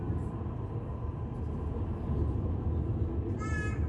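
Steady low rumble of an Alstom Citadis Dualis tram-train running along the track, heard from inside the passenger cabin. A brief high-pitched sound comes near the end.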